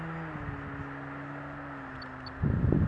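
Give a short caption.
Large electric RC model airplane's motor and propeller droning in flight.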